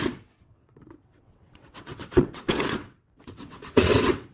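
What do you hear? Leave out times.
Cordless driver running in a series of short bursts as it sets screws into pine boards, with brief pauses between.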